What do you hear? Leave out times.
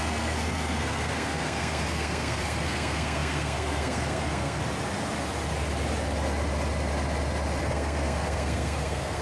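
Steady cabin noise of a Boeing 737 jet in flight: an even rush of engine and airflow noise with a low hum underneath.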